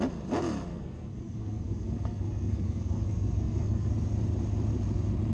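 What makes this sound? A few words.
race car engine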